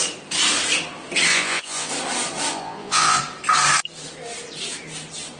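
A mason's trowel and wooden straightedge scraping over cement plaster on a door-frame moulding, in short repeated strokes. Two louder strokes come about three seconds in, then the scraping goes quieter.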